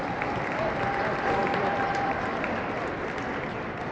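Audience applauding, the clapping swelling about two seconds in and easing slightly near the end.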